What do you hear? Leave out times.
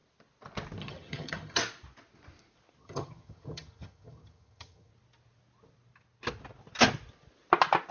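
Scattered knocks, clicks and rattles of things being handled, in short groups.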